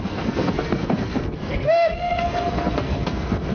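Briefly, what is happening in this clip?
A steam-hauled train running along the line, heard from a coach window: steady running noise of wheels on rails.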